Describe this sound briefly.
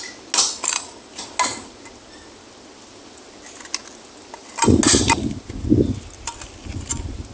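Irregular sharp clicks and knocks of a blade striking and prying mangrove oysters off the roots, the shells clicking against each other.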